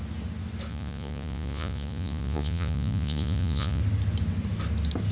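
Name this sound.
fly tying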